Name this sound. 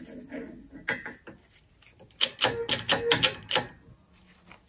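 workshop press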